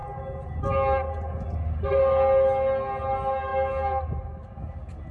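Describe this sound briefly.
Metrolink commuter train's horn sounding as it approaches: a long blast, a short one and another long one, the close of the long-long-short-long grade-crossing signal. A steady low rumble of the oncoming train runs underneath.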